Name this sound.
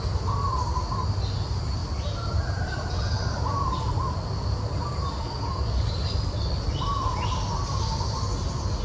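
bird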